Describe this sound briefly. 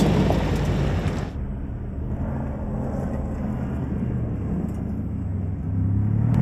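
Mercedes-AMG G 63's twin-turbo V8 engine running under load as the SUV drives over a dirt track.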